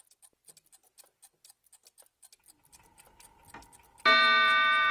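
Soft, rapid clock-like ticking, about four a second. About four seconds in, a single loud bell-like chime strikes and rings on, slowly fading.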